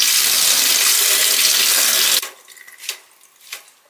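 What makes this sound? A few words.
water tap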